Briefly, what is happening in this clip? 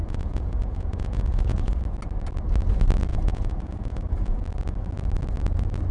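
Steady low rumble of a moving car heard from inside the cabin: road and engine noise.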